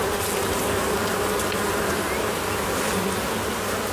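Swarm of Africanized honeybees buzzing steadily, the hum of many wings around a clustered swarm.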